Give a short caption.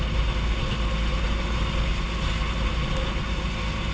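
Island-hopping boat's engine running steadily under way.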